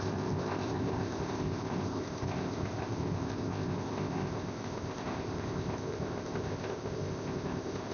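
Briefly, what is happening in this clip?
Electric countertop blender running steadily on a full jar of onions and scotch bonnet peppers.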